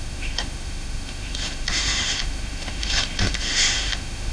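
Rotary desk telephone being dialled: the dial is turned and runs back twice, each run a scratchy whirr of about a second, with a few sharp clicks in between.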